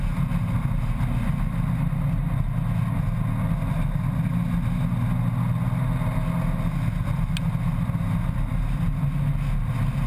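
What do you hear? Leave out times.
Honda Gold Wing motorcycle running steadily at road speed, its engine note shifting a little now and then, under a constant rush of wind and road noise.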